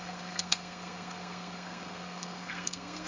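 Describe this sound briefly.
Irregular small metal clicks and clinks as the camshaft sprocket and timing chain of an LS-series V8 are handled and the camshaft is worked out of the block by hand.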